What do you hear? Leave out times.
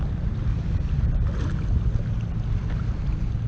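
Steady wind rumble buffeting the microphone, with choppy sea water washing below.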